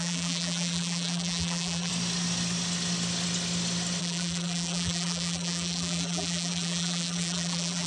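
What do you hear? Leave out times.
A steady low mechanical hum over a constant hiss, unchanging throughout, like a running motor or pump.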